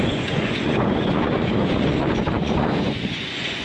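Strong gusty wind buffeting the microphone: a loud, steady rushing that eases slightly about three seconds in.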